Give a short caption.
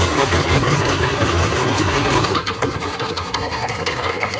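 Electric motor driving the geared rollers of a homemade wire stripper, converted from a metal roller/shear/brake, running with a steady hum and a dense rattle as a thick copper wire is fed through.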